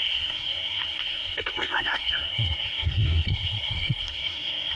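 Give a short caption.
Steady high chirring of night insects in grass.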